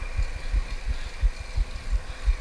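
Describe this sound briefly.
Wind buffeting the microphone of a GoPro Hero 4 on a moving bicycle: a rapid, irregular run of low thumps and rumble.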